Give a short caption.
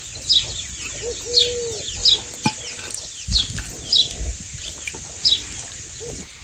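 Small birds chirping over and over in short high notes.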